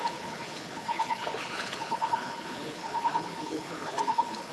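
An animal call of three or four quick notes at one pitch, repeating about once a second. Faint high squeaks and small clicks come over it.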